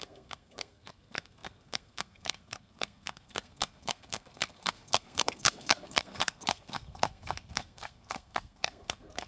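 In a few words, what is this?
horse hooves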